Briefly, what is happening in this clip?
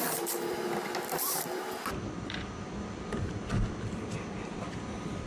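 Plastic pipe fittings handled against a plastic kayak hull: scattered clicks, knocks and scrapes.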